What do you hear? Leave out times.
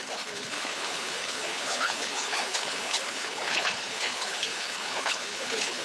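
Steady rain falling, with scattered drops tapping sharply close by.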